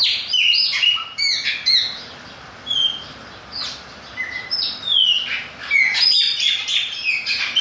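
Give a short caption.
Caged chopi blackbird (Gnorimopsar chopi) singing.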